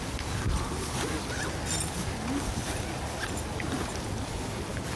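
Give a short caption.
Outdoor background of spectators' voices in faint, indistinct chatter.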